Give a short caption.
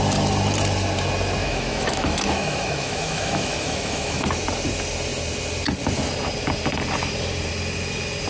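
Hand tools clicking and knocking against a PCC streetcar brush holder as it is pried and gripped on a steel workbench: scattered sharp metallic clicks.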